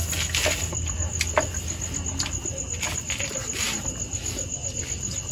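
Crickets chirping in a fast, even pulse, with a few short clicks from plates being handled while eating by hand.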